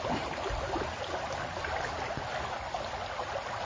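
Small shallow stream running over riffles: a steady rush of flowing water.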